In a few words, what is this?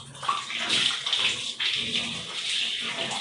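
running water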